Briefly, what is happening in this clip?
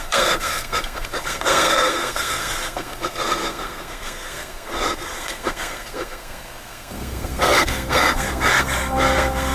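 A person breathing heavily close to the microphone while walking, with scattered knocks and handling clicks.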